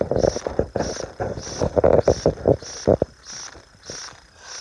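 A run of sharp knocks and thuds in the first three seconds or so, over a short high chirp that repeats evenly about every 0.6 s.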